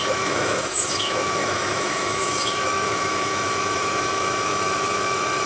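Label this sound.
lathe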